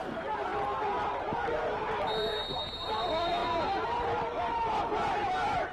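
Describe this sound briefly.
Stadium crowd voices and chatter at a college football game, many people talking at once.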